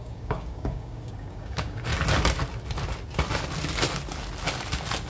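A plastic zip-lock freezer bag crinkling as it is handled, a dense crackle starting about two seconds in. It follows a few light clicks in the first two seconds.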